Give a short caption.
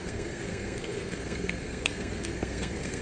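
A kitten eating wet cat food from a saucer: faint wet chewing and smacking, with scattered small clicks.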